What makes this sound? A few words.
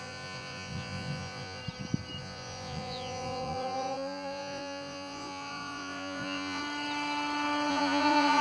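model airplane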